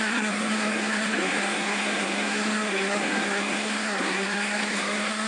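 Electric mixer grinder running at speed, its blades grinding ginger and garlic into a wet paste in a stainless steel jar. A loud, steady whir over a low motor hum whose pitch dips slightly and recovers every second and a half or so.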